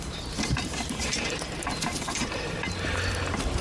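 Soft, scattered clicks, taps and rustles of a person handling a metal cooking tripod and stepping over dry leaf litter, with a sharper click just before the end.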